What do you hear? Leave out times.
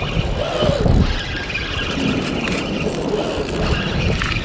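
Spinning reel being cranked against a hooked salmon, giving a faint, intermittent high whir, over wind rumbling on the microphone.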